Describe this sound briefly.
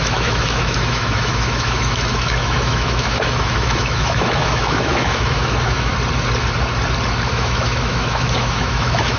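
Water running and trickling steadily in a rock-lined garden pond stream.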